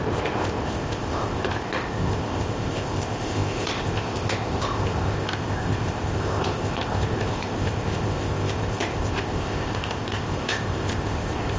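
Scattered sharp clicks and taps of a small screwdriver and hands working on the plastic casing of a robot vacuum cleaner, over a steady low hum.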